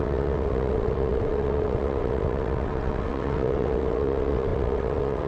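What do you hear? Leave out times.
Jeep Renegade driving.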